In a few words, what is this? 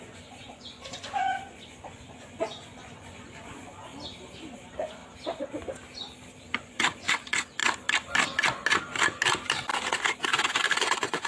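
scrubbing brush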